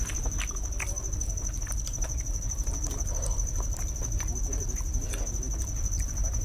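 Moist clicking and smacking of someone eating by hand, mixing rice and mutton curry with the fingers and chewing, in many short irregular clicks. A steady low hum and a continuous high-pitched whine sit underneath.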